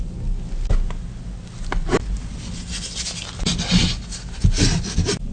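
Plastic bench scraper cutting down through ciabatta dough and scraping on the floured work surface: a few short taps, then two longer scrapes in the second half.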